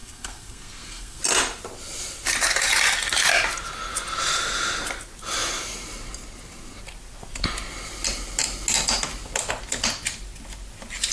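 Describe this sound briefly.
Plastic clicks and handling rattles as replacement fan and temperature buttons are pressed onto a Porsche 987 Boxster climate control panel.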